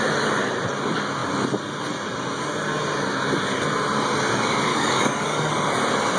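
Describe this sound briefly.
Steady noise of road traffic from the street alongside, an even hiss with no single event standing out.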